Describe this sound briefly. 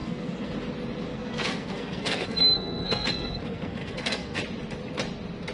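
Canon imageRUNNER ADVANCE 4235i copier running with a steady hum.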